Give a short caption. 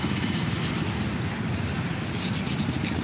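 Steady low rumble of street traffic.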